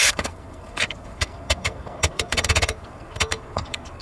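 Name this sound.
drill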